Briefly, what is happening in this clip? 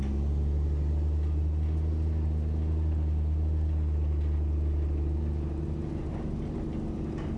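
Humber Pig armoured truck's Rolls-Royce B60 straight-six petrol engine, loud with the engine cover off, pulling steadily as it drives across grass.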